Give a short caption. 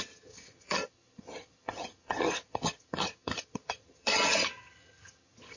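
Wooden spatula scraping scrambled egg out of a wooden bowl and tapping it against the bowl: a string of short scrapes and sharp knocks.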